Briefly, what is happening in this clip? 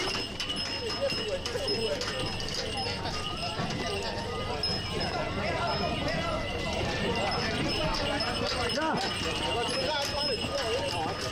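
Voices of the procession calling out in short rising and falling shouts, over a scattered clatter of clicks and knocks as bearers rock a wooden deity palanquin.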